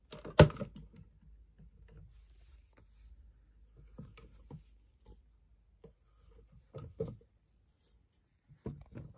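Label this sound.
washing machine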